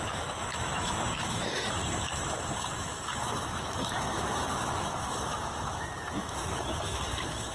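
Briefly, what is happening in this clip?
Pigs, a sow and her piglets, rooting in straw and dirt.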